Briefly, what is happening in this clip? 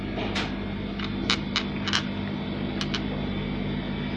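Several short, light clicks and taps as fingertips handle a small pearl on a ridged plastic surface, over a steady low hum.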